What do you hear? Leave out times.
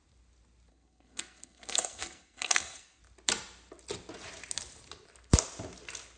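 Hands kneading, stretching and pressing sticky glitter slime with small beads in it, making quick sticky pops and clicks as air pockets break, in irregular runs with a couple of short quiet pauses.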